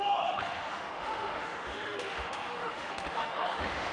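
Table tennis ball clicking sharply off bats and table in a rally, several hits, over the background chatter of voices in a sports hall.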